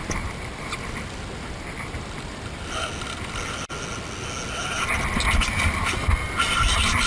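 A fishing reel being cranked during a fight with a tarpon, with wind and handling noise on a body-worn camera. The noise grows louder about four and a half seconds in, with irregular deep knocks and bumps.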